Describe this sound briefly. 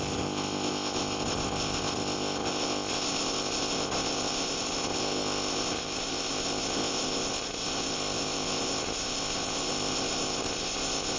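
MAG welding arc burning steadily with a continuous crackling hiss while a vertical-up root weld is laid on 4 mm plates at 80 amps and 5.4 m/min wire feed.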